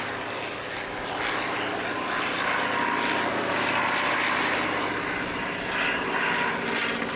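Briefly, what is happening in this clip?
A First World War-era biplane flying overhead.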